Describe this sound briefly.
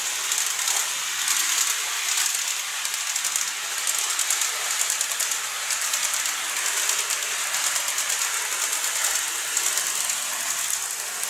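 N-gauge model train running on plastic track: a steady, high-pitched whirring rattle from its motor and wheels on the rails.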